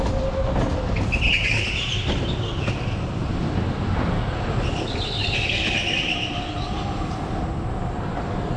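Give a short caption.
Electric go-kart driven hard, heard from on board.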